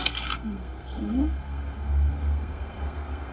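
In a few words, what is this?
modelling tool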